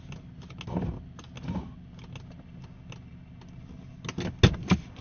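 Light clicks and taps, with a quick cluster of louder ones a little past four seconds in, over a low steady hum in the cabin of the idling Lancia Thema 3.6 Pentastar V6.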